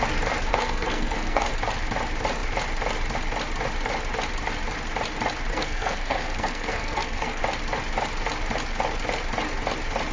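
Opel Combo's Ecotec four-cylinder petrol engine idling roughly, shaking and stuttering with an even, pulsing beat. It is a misfire that the mechanic suspects comes from the spark plugs or the ignition module, possibly the air-mass meter.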